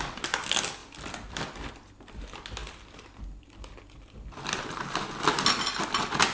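Foil-lined plastic snack packet rustling and crinkling as it is handled and opened, then, from about four and a half seconds in, louder crackling as fried savoury snack pieces are tipped out of the packet onto a plate.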